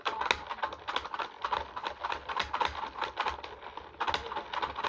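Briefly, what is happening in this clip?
Plastic toy spin art machine spinning fast.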